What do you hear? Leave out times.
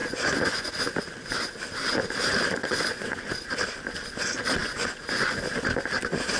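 Crackling, rubbing and knocking of an action camera strapped to a puppy as the dog moves about, the mount and fur scraping against the housing. A faint steady high tone runs underneath.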